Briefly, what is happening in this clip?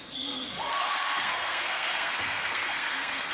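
Basketball shoes squeaking on a hardwood gym floor.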